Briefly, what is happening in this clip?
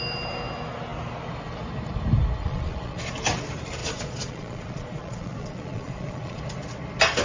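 Viking oven and baking sheet being handled.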